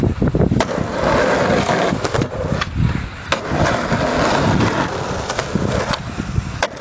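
Skateboard wheels rolling over rough concrete, broken by several sharp clacks of the board popping and landing.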